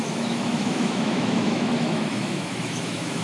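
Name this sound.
garbage truck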